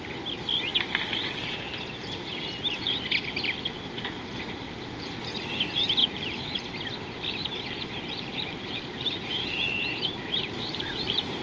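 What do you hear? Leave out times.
Outdoor bush ambience: small birds chirping and calling over a steady background rush.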